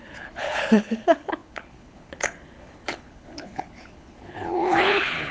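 Baby vocalizing: a short coo with a bending pitch about half a second in, then a longer, louder, breathy squeal near the end.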